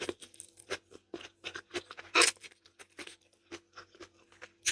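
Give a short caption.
Close-miked chewing of a mouthful of food.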